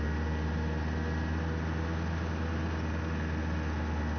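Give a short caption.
Small truck's engine running at a steady pace while driving, heard from inside the cab: a constant low drone that holds one pitch throughout.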